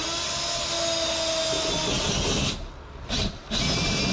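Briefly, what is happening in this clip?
Cordless drill boring through a wall with plywood inside it, in bursts.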